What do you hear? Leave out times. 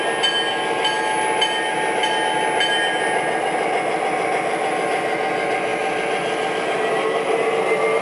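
MTH Premier O-gauge Norfolk Southern GP35 model diesel running with its Proto-Sound 2.0 diesel engine sound, over the steady rolling noise of wheels on three-rail track.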